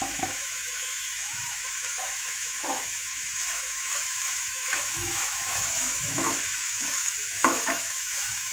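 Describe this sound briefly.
Chopped onions sizzling in hot oil in a frying pan while a spatula stirs them, scraping and tapping against the pan.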